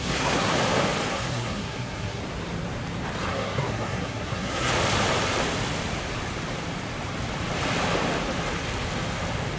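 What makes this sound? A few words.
waves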